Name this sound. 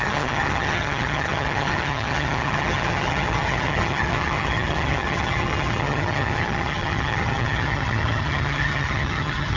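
truck engine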